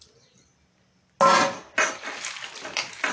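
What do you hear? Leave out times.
Hands washing cut green beans and potato pieces in water in an aluminium kadhai: irregular splashing and sloshing, with clinks of the metal pan and a steel plate.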